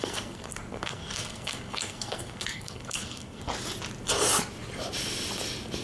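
Close-up mouth sounds of biting and chewing a corn-and-cheese spring roll burger: irregular wet and crunchy clicks, with a louder bite about four seconds in.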